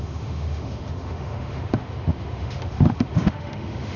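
Cabin of a NABI 40-SFW transit bus, its Cummins ISL9 inline-six diesel running with a steady low hum. A few short knocks and rattles come about one and a half seconds in, with a quick cluster of louder ones a second later.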